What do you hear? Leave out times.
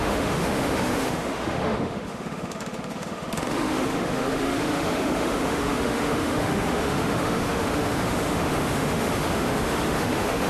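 Four-stroke racing kart engine running under throttle, heard close up from a microphone on the kart with heavy wind noise.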